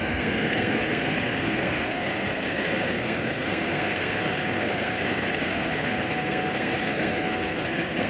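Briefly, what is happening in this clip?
Small model jet turbine running on the ground: a steady high-pitched whine over a rushing exhaust.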